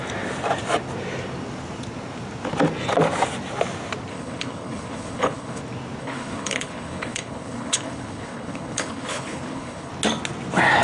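A screwdriver and small screws clicking and tapping against the metal of a carburetor and its throttle-cable bracket as the bracket screws are taken out: scattered single ticks, with two louder knocks about three seconds in.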